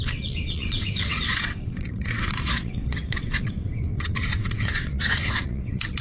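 Knife blade scraping salt-water corrosion off a small metal part from an outboard's anode fitting, in short irregular strokes. Early on a bird sings a quick run of falling chirps in the background.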